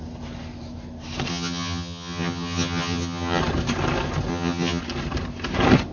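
Snow shovel blade scraping along snowy pavement as snow is pushed, starting about a second in, rough and uneven with small clicks, and ending in a louder scrape near the end.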